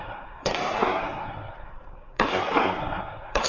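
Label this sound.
pistol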